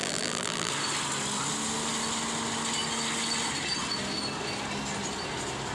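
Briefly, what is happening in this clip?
Steady, loud machinery noise of engines running, with several droning tones that hold and shift in pitch.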